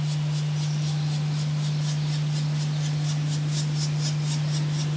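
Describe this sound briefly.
A steady low hum.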